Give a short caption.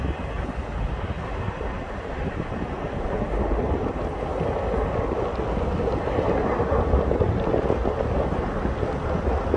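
Freight train's diesel locomotive air horn sounding a short blast.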